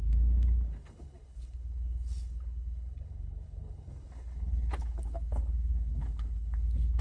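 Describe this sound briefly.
A Jeep's engine and drivetrain rumbling low as it crawls over a rough, rutted woodland trail, with scattered knocks from the vehicle jolting over bumps.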